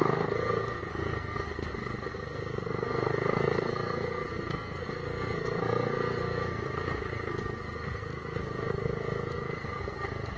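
Vehicle engine running steadily in slow, heavy traffic, a continuous drone whose level swells and eases gently.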